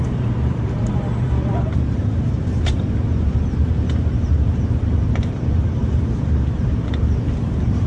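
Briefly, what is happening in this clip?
A motor vehicle engine running steadily at idle, a low even hum that does not change.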